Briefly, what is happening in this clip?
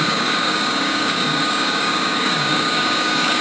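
CNC milling machine cutting an anti-roll bar top plate under flood coolant: the spindle and end mill run steadily, with several steady high tones over the hiss of coolant spraying onto the cut.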